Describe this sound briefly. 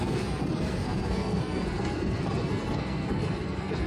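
Comeng electric suburban train rolling slowly past: a steady rumble of wheels on rail with occasional clicks over joints, and a steady low hum from the train's electrical equipment.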